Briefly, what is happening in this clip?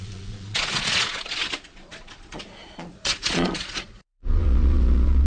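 Scattered kitchen handling sounds: clicks and short scrapes around a plate.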